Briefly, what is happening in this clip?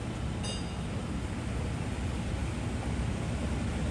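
City street ambience dominated by a steady low rumble of traffic.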